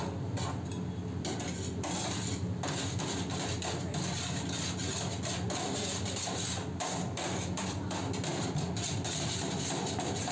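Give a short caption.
Two flat steel shawarma spatulas chopping chicken on a stainless steel tray.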